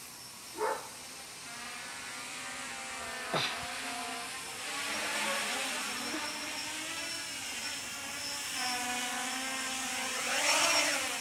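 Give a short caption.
Quadcopter's electric motors and propellers whining in flight.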